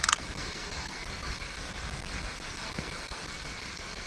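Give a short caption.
Steady low rumble of wind on the microphone.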